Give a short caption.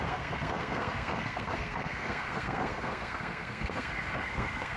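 Road and wind noise inside a moving car, with wind buffeting the microphone.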